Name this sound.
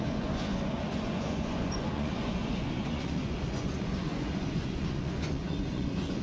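freight train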